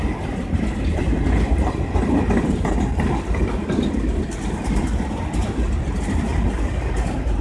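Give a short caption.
Long train of empty freight wagons rolling past close by: a steady rumble of steel wheels on the rails, with clicking as the wheels pass over the rail joints.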